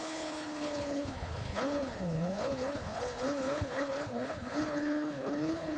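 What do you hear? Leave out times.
Sport motorcycle engine held at high, steady revs during a burnout, the rear tyre spinning on the pavement.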